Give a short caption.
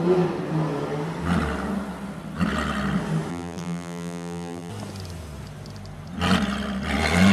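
Ferrari LaFerrari's V12 engine revved up and down over and over during a burnout.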